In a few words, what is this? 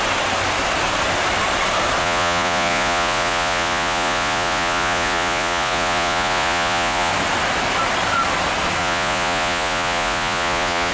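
background noise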